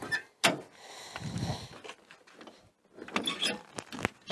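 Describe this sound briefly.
Clicks, knocks and rustling from handling the doors of a 1974 Cadillac hearse.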